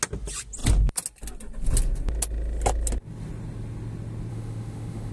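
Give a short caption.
A car is started: a few loud clicks and knocks.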